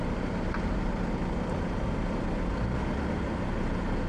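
Steady low rumble of a car's engine and tyres heard from inside the cabin while creeping forward in a queue of traffic. A single short click comes about half a second in.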